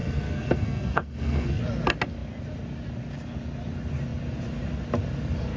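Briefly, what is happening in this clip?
A knife chopping braised pork skin and meat on a plastic cutting board.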